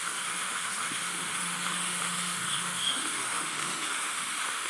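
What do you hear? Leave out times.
Steady outdoor background noise: an even hiss with a thin high whine over it and a faint low hum.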